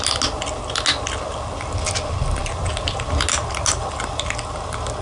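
Calico kitten crunching dry kibble, a run of irregular small crunches with a few louder ones scattered through.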